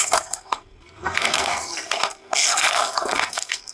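Car tyre crushing small plastic toy figures against asphalt, with a quick run of sharp cracks and snaps, then stretches of crunching and crinkling as a foil snack packet is flattened.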